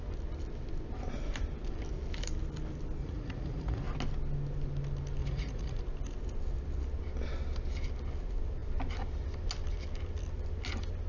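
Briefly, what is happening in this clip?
Small metal flathead screwdriver tip clicking and scraping against the plastic around an HP Stream laptop's hinge as it is pushed through the adhesive tape over the hinge screw.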